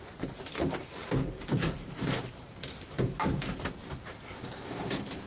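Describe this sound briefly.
Knocks and bumps of a large plywood box being tipped over and set down on concrete, about six sharp knocks spread through.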